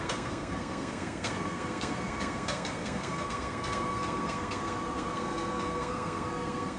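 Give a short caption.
Horizontal hydraulic baler compressing cotton fiber, running with a steady machine hum.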